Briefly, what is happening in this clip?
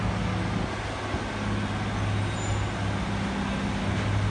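Diesel multiple unit, a Class 153 railcar leading a Class 150, pulling away from the platform: its underfloor Cummins diesel engines run under power with a steady low note that grows louder as the train draws past.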